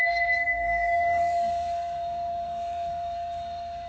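A single struck bell ringing on with one clear tone over fainter higher overtones, slowly fading away.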